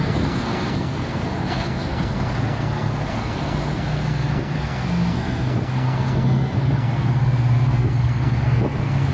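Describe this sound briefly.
Busy road traffic at a city intersection: car and heavy truck engines and tyre noise.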